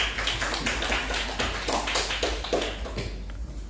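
Small audience applauding, a dense patter of hand claps that thins out near the end.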